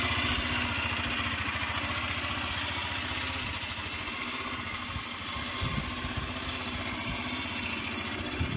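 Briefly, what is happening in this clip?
Baotian X 50 cc four-stroke scooter engine started on the starter: a brief crank.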